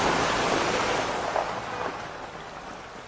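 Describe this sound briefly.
Mahindra Thar wading through a shallow river crossing close by.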